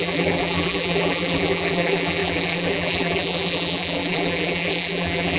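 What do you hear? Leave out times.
Saab 340's General Electric CT7 turboprop engines running steadily during a ground engine run: a constant loud roar and hiss with no change in power.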